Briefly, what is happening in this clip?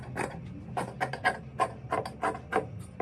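Hand work on plastic car interior trim on a bench.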